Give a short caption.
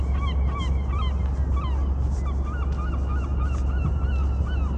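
Geese honking.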